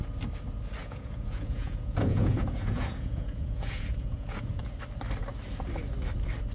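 Crushed ice being scraped and pressed down by hand over fish in a polystyrene box, with short crunches. A steady low rumble runs underneath, swelling once about two seconds in.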